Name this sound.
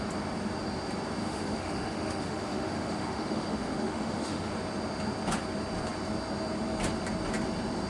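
vehicle interior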